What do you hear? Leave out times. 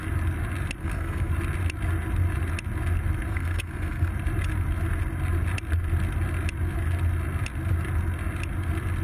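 Steady wind buffeting and tyre-on-pavement rumble picked up by a seat-post-mounted GoPro on a moving road bicycle. The rumble is deep and constant, with many small clicks and knocks from road vibration coming through the mount.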